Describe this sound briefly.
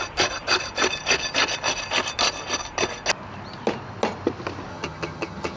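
Steel tamping rod stroked repeatedly into fresh concrete in a steel air-meter bowl, rodding the sample for an air-content test.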